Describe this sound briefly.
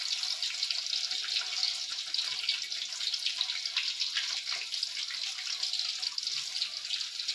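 Cassava pieces deep-frying in hot oil, a steady dense sizzle and crackle.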